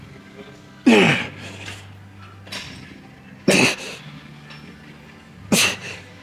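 A man's sharp, breathy exhalations with a brief grunt that falls in pitch, three of them about two seconds apart: effortful breathing on each rep of a pec deck set.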